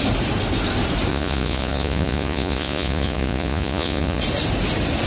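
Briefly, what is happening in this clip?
Railway train rolling slowly through station pointwork: a steady rumble of wheels on rail, with frequent sharp clicks and clatter as the wheels cross rail joints and points.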